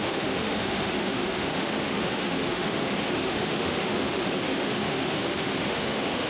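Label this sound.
noise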